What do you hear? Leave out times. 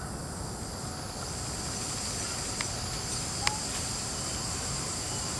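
Steady high-pitched insect chorus in several layered bands, with a few short chirps and scattered brief clicks.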